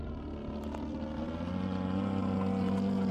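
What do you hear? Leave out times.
EPHIL 123cc Pro petrol engine of a large RC aerobatic plane running in flight.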